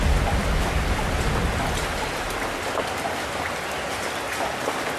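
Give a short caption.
Steady rain falling.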